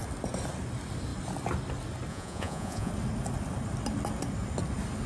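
Scattered light taps and clicks of a wooden spoon on terracotta as powdered rice is tipped into boiling jaggery water in a clay pot and stirred, over a steady low rush.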